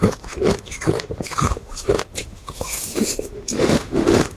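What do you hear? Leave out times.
Close-miked chewing of crunchy shaved ice.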